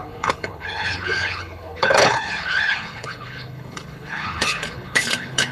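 Geese honking in several runs of harsh calls, mixed with a few sharp metal clinks from an aluminium pot lid and tongs on a metal plate; the loudest clink comes about one and a half seconds in.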